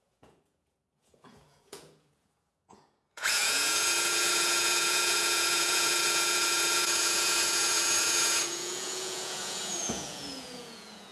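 Rotary hammer drill run in plain drill mode, with no hammering, boring into ceramic wall tile. The motor starts suddenly about three seconds in with a loud, steady whine, drops in level about five seconds later, then winds down with a falling whine near the end.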